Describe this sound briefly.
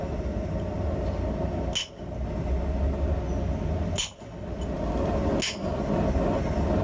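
Hammer blows on a hand-held blacksmith's punch driving through a red-hot steel scissor blank on the anvil, punching the finger-ring hole.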